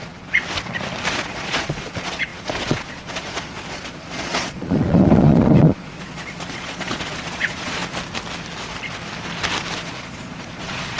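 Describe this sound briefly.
Leaves being raked.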